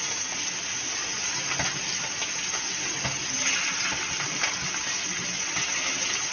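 Cabbage-and-chicken vada patties shallow-frying in hot oil in a steel pan on a low flame: a steady sizzle with small crackles. About three and a half seconds in, a brief louder sizzle as another patty is slid into the oil.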